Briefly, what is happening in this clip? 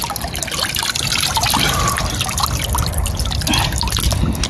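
Water dripping and trickling, with many irregular small splashes and ticks.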